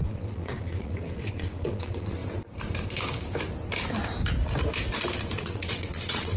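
Adhesive protective film being peeled by hand off the inside panel of a makeup case lid: a dense, crackling run of small ticks as the adhesive lets go, busier from about two and a half seconds in, with a few soft handling thumps.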